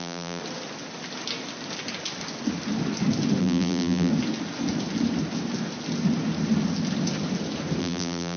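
Heavy monsoon rain hissing steadily, with scattered sharp ticks of drops striking close by. A long roll of thunder rumbles in about three seconds in and fades near the end.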